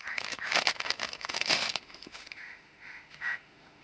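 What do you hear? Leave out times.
A cardboard parcel being cut open with scissors and handled.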